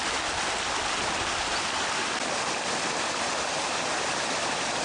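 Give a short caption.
Rain-swollen brook rushing fast over its bed, floodwater flowing in a steady rush of water noise.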